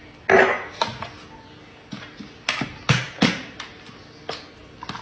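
Kitchen-counter handling sounds: one loud knock about half a second in, then a string of shorter clicks and taps as a plastic mustard squeeze bottle is picked up and worked open.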